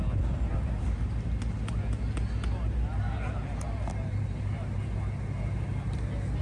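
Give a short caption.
Low, steady rumble of road traffic and vehicles beside a roadway, with indistinct voices in the background.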